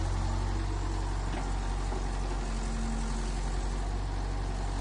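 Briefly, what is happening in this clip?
Diesel engines running steadily: a Hitachi UH025 tracked excavator working its arm and bucket.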